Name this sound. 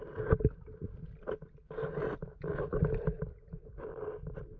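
underwater water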